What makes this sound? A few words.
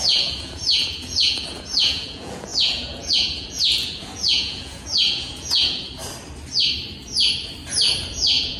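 bird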